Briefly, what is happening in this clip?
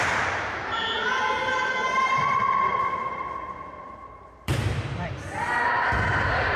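Indoor volleyball game in a gym: the ball being struck and bouncing with sharp smacks, sneakers squeaking on the hardwood floor, and players and spectators calling out and cheering.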